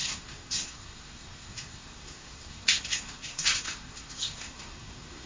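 A lipstick being opened by hand: a few short, faint clicks and rustles from its case and packaging, two near the start and a cluster around the middle.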